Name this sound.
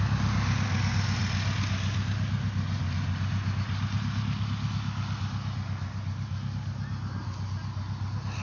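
car engine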